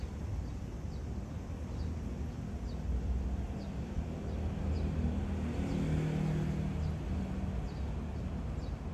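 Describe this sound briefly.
City street traffic: a steady low rumble.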